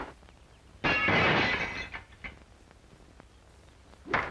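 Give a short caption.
A sharp crack.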